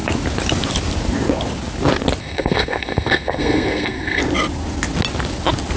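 Close-miked eating: chewing a mouthful of soft white beans in tomato sauce, with wet mouth clicks and a metal spoon scooping from a ceramic plate. A single sharp click about five seconds in is the loudest sound.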